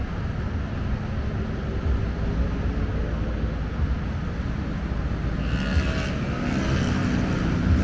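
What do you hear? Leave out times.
Steady low rumble of city traffic on the road bridge and boats on the river, heard from high above.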